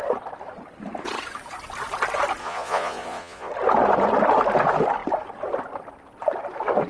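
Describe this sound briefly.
Water splashing and gurgling in irregular swells, stirred up by spot-necked otters swimming and hunting.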